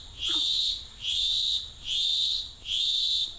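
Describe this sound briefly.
Outdoor nature sound.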